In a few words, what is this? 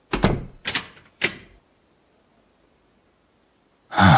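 sigh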